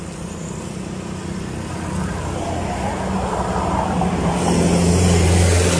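Road traffic on a highway: a vehicle's engine drone and tyre hiss grow louder as it approaches, loudest near the end.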